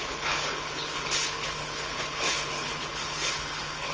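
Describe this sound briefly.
A steady hum and hiss, with a handful of brief scuffs and thuds from sparring fighters' feet and blows.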